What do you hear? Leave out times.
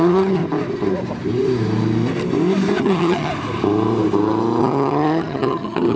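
Drift cars' engines revving hard, pitch rising and falling again and again as they are driven sideways through the corners; often more than one car is heard at once.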